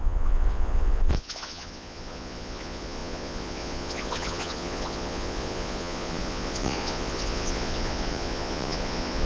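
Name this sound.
stream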